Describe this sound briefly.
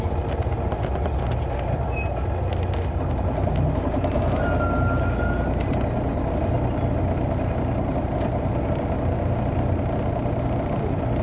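Detroit Diesel Series 60 engine of a 2002 MCI D4000 coach running steadily, heard from the rear seats inside the bus.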